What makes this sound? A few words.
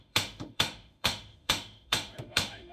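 hammer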